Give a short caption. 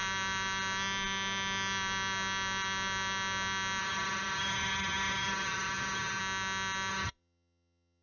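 Electric toothbrush running with its head pressed against a plate: a steady, even-pitched buzz, with fainter higher tones coming and going.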